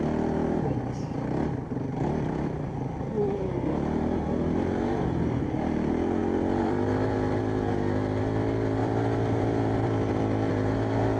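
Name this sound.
motorcycle engine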